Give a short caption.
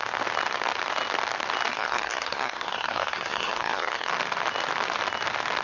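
Steady light rain pattering on ditch water and grass: a soft even hiss made of many tiny drop impacts.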